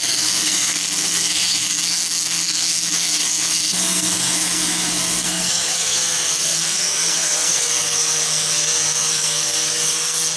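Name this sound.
rasp and sander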